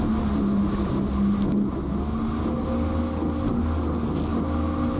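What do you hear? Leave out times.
Jet ski engine running steadily under way, mixed with rushing water and wind noise.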